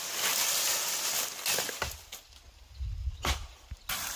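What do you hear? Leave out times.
Machete chopping into a dead tree branch.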